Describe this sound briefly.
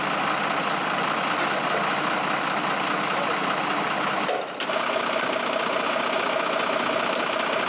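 Engines idling steadily, a constant mechanical drone.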